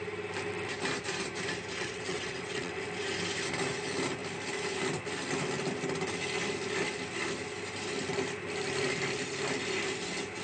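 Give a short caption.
Wood lathe running with a steady motor hum while a hand-held turning chisel cuts into a spinning wooden table-leg blank, a rough scraping and shaving sound that swells and eases as the tool is pressed in and moved along.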